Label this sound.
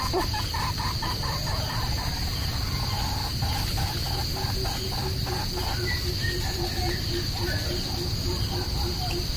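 junglefowl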